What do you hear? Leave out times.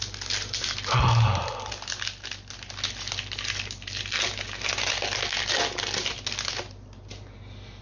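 A trading-card booster pack's foil wrapper crinkling and tearing as it is pulled open by hand.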